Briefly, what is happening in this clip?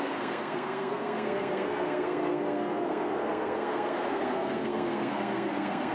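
Several dirt-track race trucks running laps together at racing speed: a loud, continuous engine drone whose pitch wavers as the trucks accelerate and pass.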